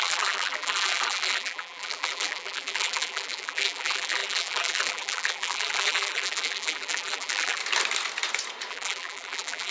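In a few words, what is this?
plastic bag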